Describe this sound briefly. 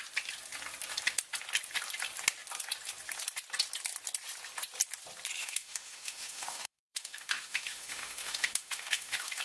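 Dense, continuous crackling noise made of many tiny rapid clicks, like static or sizzling.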